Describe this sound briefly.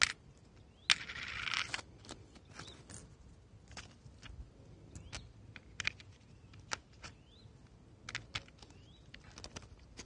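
Hands handling a small wooden wallet: scattered light clicks and taps as euro coins are set into its compartment and cards and notes are slipped in.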